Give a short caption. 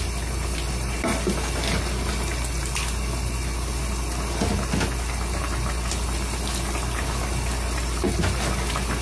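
Spicy red chicken stew bubbling in a metal pot, with a plastic ladle stirring it and knocking sharply against the pot now and then. A steady low hum runs underneath.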